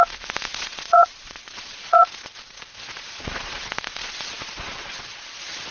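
Film countdown-leader beeps: three short identical beeps about a second apart, then a faint crackle with scattered clicks like worn film or record noise.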